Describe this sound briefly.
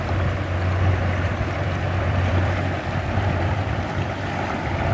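A swollen river rushing over rocks: a steady wash of flowing water, with a low steady rumble underneath.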